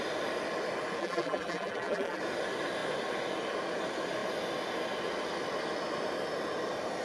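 MSR Dragonfly white-gas stove burning at full output: the steady rushing hiss of the pressurised burner, heating a pot of water that is close to a full boil.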